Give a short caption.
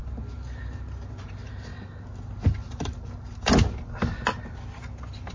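Plastic clicks and rattles as push-type wiring connectors are squeezed and pulled off a car's centre console and the console is handled free.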